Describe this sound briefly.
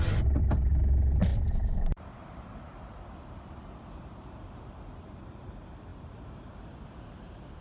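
Steady low rumble of a 4x4 driving slowly, heard from inside the cab.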